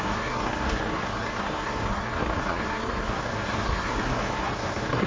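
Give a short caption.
Volvo FH truck's diesel engine running as the rig with its refrigerated semi-trailer manoeuvres, with low swells in the engine sound now and then.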